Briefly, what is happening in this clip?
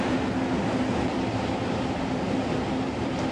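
Steady rumbling, rushing noise with a constant low hum, from a large car ferry's machinery and ventilation fans heard on its open deck.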